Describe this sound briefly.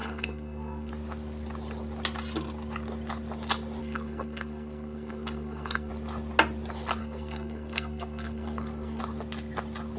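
Close-miked chewing of fish curry and paratha, with many short wet mouth clicks and smacks.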